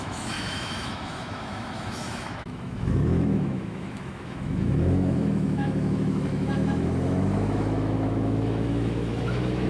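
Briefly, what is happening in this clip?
ALCO RS-1 diesel locomotive and its train passing close by, a dense running rumble.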